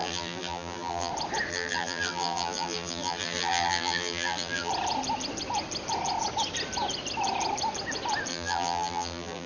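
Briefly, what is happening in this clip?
Bird calls in a nature soundscape.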